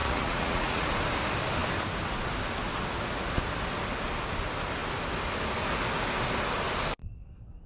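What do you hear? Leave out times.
Heavy rain pouring down in a storm, a dense, steady hiss.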